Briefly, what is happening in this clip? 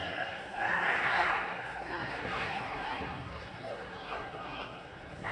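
Fight crowd shouting and talking around a boxing-style ring during a bout, with scattered thumps.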